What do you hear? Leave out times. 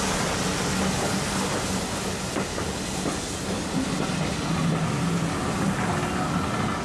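Steam locomotive getting under way.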